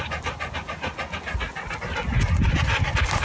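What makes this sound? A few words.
dog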